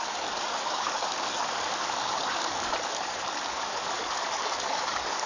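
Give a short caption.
Small rocky creek flowing and trickling over stones, a steady even rush of water.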